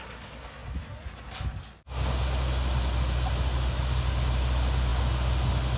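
A low, even gravel hiss of ballast stone flowing out of a spreader box. About two seconds in, it switches abruptly to the steady running of a rail-mounted track maintenance machine's diesel engine, a constant low hum with an even hiss over it.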